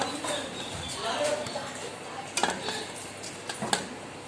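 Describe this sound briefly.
Scattered light taps and clinks of a stainless steel plate as balls of paratha dough are pressed and moved around in it by hand.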